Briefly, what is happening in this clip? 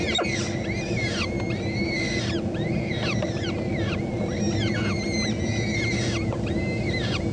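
Peregrine falcon chicks calling to be fed.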